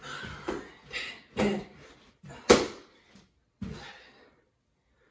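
Feet landing on the floor in a run of star jumps, about two thuds a second with hard breathing between them. The thuds stop about four seconds in.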